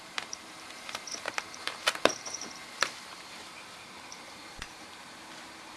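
Scuffling of a calico cat and a Pomeranian on a padded chair: a run of small sharp clicks and taps in the first half, and one more tap later.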